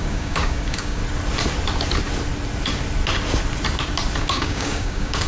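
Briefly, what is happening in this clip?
Computer keyboard being typed on.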